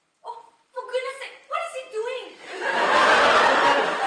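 A voice for a couple of seconds, then an audience laughing, the laughter swelling loudly about two and a half seconds in and carrying on.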